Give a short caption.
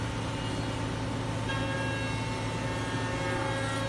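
Changfeng CF-MASTERT2-28 5-axis CNC router running its spindle with a steady whine over a constant machine hum.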